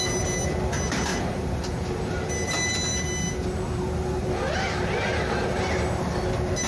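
Steady din of a FANUC robotic spot-welding line with a constant hum, broken by sharp metallic bangs about half a second in, around two and a half seconds in, and twice in quick succession near the end.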